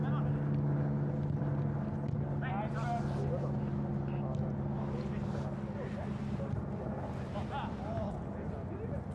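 Scattered distant shouts and calls from players on a soccer pitch over a steady low mechanical hum. A single sharp knock about two seconds in is the loudest moment.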